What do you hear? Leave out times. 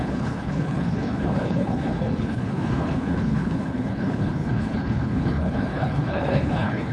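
Steady low rumble of room ambience with a faint high steady tone running through it.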